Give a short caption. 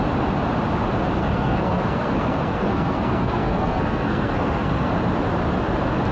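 Whitewater of a river waterfall pouring over a rock ledge: a steady, unbroken rushing noise.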